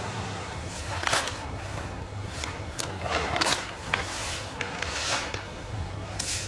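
Steady low hum of factory machinery with a series of short swishes and rustles from a large carbon-fibre sheet being lifted and laid onto a layup table.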